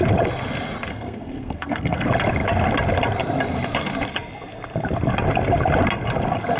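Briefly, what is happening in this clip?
Water heard through an underwater camera.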